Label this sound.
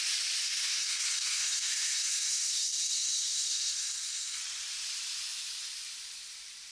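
hiss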